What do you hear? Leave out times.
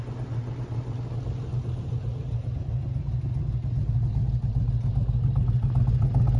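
Freshly rebuilt GM L99 LS3 all-aluminum V8 idling steadily just after its break-in run.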